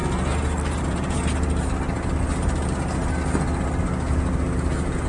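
Steady low drone of a vessel's engine running at a constant speed, a deep even hum with no change in pitch.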